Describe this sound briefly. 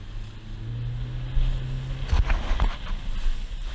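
A fishing boat running at speed through rough sea.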